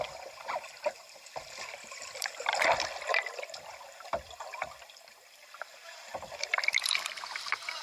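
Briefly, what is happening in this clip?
Water splashing and bubbling as a kayak capsizes and is rolled, recorded from a camera on the kayak's deck that goes under the surface.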